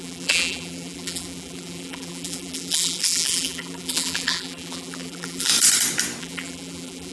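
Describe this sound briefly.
Crab-leg shells cracking and snapping as they are broken open by hand and bitten.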